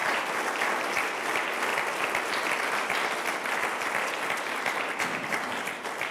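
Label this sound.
audience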